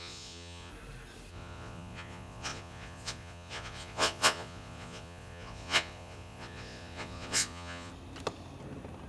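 Scattered light clicks and knocks, about seven over several seconds, as hands work a Volkswagen Jetta's aluminium shift tower into place on the transmission.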